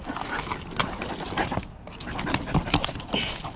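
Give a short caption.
Filleting knife cutting and scraping along the back and bones of a whole bluefin trevally on a cutting board.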